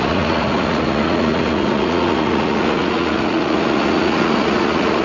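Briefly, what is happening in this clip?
Diesel tractor engines running steadily at close range.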